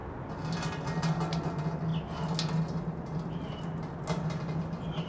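Wort running out of a silicone hose and spattering into an empty stainless-steel brew kettle, starting about half a second in. These are the first runnings drained from the cooler mash tun.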